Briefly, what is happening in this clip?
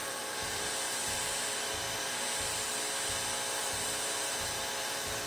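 Electric pressure washer rinsing a car windshield: the motor winds up to speed and runs steadily under the hiss of the water spray.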